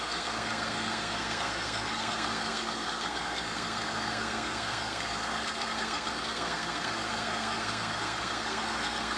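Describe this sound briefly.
Harbor Freight 1x30 belt sander running steadily with a stropping belt fitted, as a broadhead is stropped on it with barely any pressure; a steady motor hum under the even whir of the belt.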